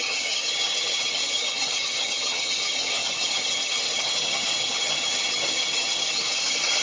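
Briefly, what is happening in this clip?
SDS drill, hammer action off, turning a 4-inch diamond core bit as it starts its cut into a concrete block wall under light pressure: a steady motor whine with grinding.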